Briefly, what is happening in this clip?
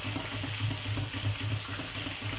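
Flour-coated pork strips deep-frying in hot oil in a pot with a wire basket: a steady sizzling, bubbling hiss, with a low hum underneath.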